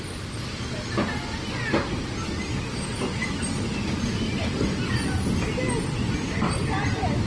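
Bumper cars running on the metal floor of a bumper-car ride: a steady rumbling hum with a few sharp knocks, about a second in, again a little later, and twice near the end. Faint voices sound behind it.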